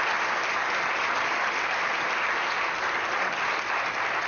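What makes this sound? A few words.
applause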